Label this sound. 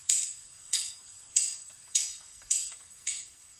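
animal call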